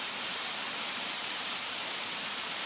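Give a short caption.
Small waterfall falling in thin streams from a rock ledge onto rocks and a shallow pool: a steady hiss of splashing water, mostly high-pitched with little rumble.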